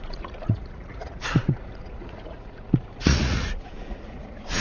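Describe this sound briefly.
Heavy breathing and gasps of an angler straining against a big bull redfish, four or five hard breaths, with short low knocks scattered among them.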